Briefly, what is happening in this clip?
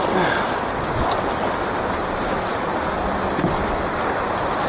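Rushing, choppy river water of rapids washing around a kayak, with wind buffeting the microphone.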